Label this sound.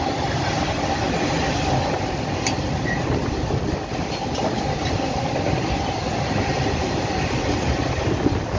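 freight train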